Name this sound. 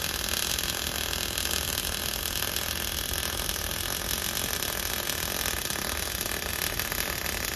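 MIG welder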